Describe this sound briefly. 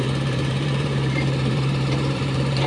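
Diesel machinery running with a steady low hum, the nearest being a crawler excavator working concrete railway sleepers.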